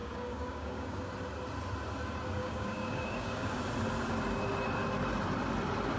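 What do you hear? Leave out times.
Electric street tram passing on wet rails.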